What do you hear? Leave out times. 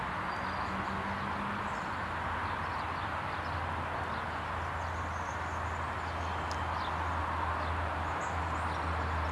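Steady outdoor background noise with a low hum underneath and faint bird chirps now and then.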